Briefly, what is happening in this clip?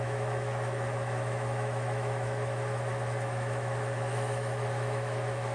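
Metal lathe running at a steady speed with its four-jaw chuck spinning: a steady low hum with a higher whine above it, as the tool turns a tool-steel cam down to diameter.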